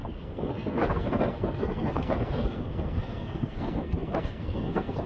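Wind buffeting the microphone of a mountain-bike rider moving fast downhill: a loud, unsteady rushing.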